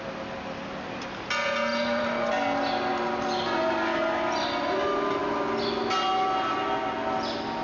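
Several hanging bells ringing together, their tones overlapping and sustaining, with fresh strikes about one and a half seconds in and again about five and a half seconds in.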